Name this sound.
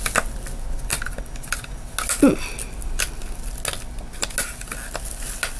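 scissors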